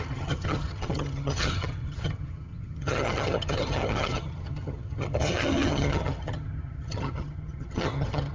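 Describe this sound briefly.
Handling noise from work inside the condenser: a run of knocks, clicks and scraping.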